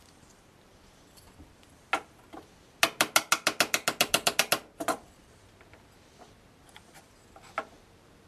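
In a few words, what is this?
hand tools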